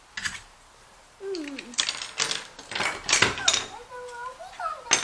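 Plastic Mega Bloks building pieces clicking and clattering as they are handled on a tabletop: a single click about half a second in, then a dense run of clicks from about one and a half to three and a half seconds in and another short run near the end.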